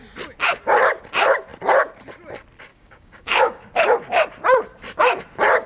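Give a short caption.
Doberman barking in quick runs of short, loud barks, stirred up by a helper waving a rag at it in bite training.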